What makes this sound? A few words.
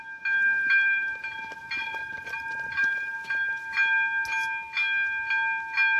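level crossing bell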